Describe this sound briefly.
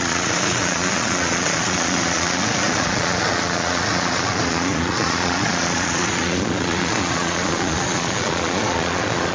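Asphalt paver's diesel engine running close by, a steady, loud mechanical drone with no breaks.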